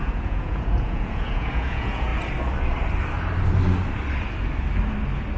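Street ambience: a steady rush of road traffic, swelling slightly as a vehicle passes partway through.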